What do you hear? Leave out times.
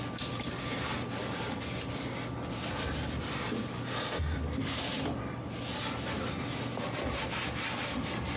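Sponge with soapy water scrubbing the enamel top of a gas stove, heard as faint, irregular rubbing strokes.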